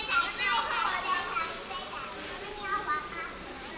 斗六火車站, Douliu City - walking in the Station
walking in the Station